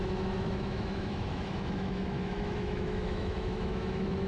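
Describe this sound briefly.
Sport motorcycle engine running at a steady cruise.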